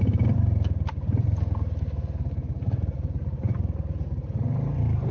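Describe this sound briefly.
Bajaj CT 100's small single-cylinder four-stroke engine running as the motorcycle is ridden over rough ground.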